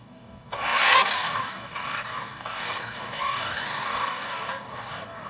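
Remote-control Shelby GT500 Mustang model car's small electric motor whining as it drives off, its pitch sweeping up and down as it speeds up and slows. A sharp click comes just before the whine starts, about half a second in.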